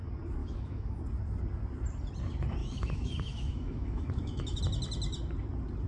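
Black-bellied whistling ducks calling to each other. Squealing, sliding whistles come about two seconds in, then a quick run of high repeated whistled notes about a second later, over a steady low background rumble.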